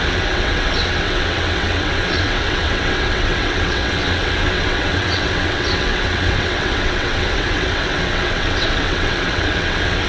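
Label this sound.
room tone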